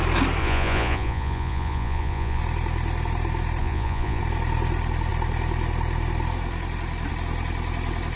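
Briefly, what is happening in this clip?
An engine running steadily, like a tractor's diesel idling.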